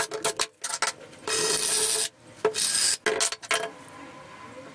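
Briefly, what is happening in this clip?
Makita cordless drill spinning a small brass wire wheel against the lantern's metal parts, brushing the metal clean in repeated bursts that start and stop abruptly.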